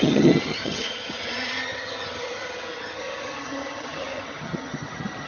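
Electric brushless motor and propeller of a radio-controlled model Piper Cub whining in flight, the pitch gliding up and down with throttle and distance, slowly fading. A brief low rumble about half a second in.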